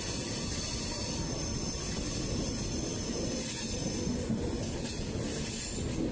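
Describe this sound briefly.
Passenger train running through a rock tunnel, heard from an open coach doorway: a loud, steady rumble of wheels on rail.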